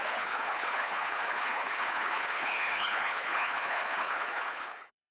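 Large audience applauding steadily, a standing ovation, which cuts off abruptly about four and a half seconds in.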